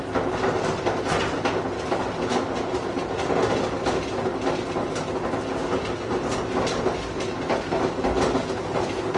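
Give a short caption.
Covered pots boiling hard on the stove: a steady rumbling bubble with frequent irregular clicks and rattles.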